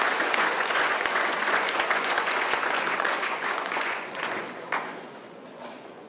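Crowd of spectators applauding, the clapping thinning out and fading about five seconds in, with one sharp knock as it dies down.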